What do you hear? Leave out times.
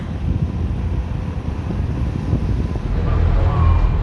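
Steady low rumble of vehicle traffic outdoors.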